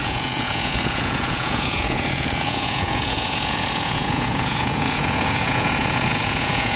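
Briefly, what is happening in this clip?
Engines of a group of small motorcycles, mini racing bikes and scooters running together as they ride along a road, heard from one of the moving bikes. The engines run steadily, and some engines rev up and down now and then.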